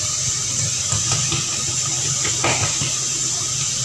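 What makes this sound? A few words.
dough handling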